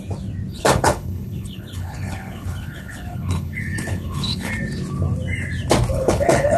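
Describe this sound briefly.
Chickens clucking.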